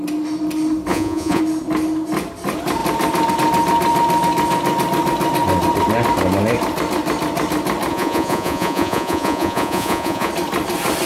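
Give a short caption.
CNY E960 embroidery machine test-stitching a design, its needle going in a fast, even rhythm.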